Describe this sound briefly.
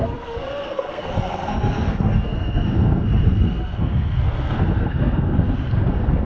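Heavy wind buffeting on the microphone of a moving electric dirt bike, a low, unsteady rumble that continues throughout. Faint voice-like sounds run underneath.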